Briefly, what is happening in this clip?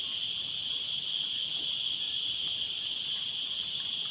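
Steady chorus of forest insects: a continuous high-pitched buzz in several layered pitches at once, unchanging throughout, with a few faint clicks.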